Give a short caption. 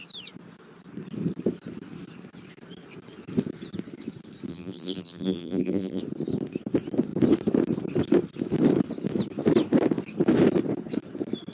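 Small birds chirping and twittering in many quick, high calls, over a low, uneven rustling that swells and fades in waves.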